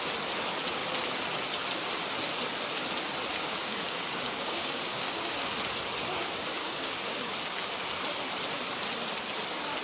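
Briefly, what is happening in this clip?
Steady rain: an even hiss of falling rain with no distinct drops or events standing out, holding the same level throughout.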